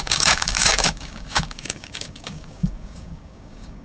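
Foil wrapper of a 2021 Panini Mosaic baseball card pack being torn open and crinkled: a dense crackling rustle for about the first second, then fainter scattered crackles that die away by about three seconds in.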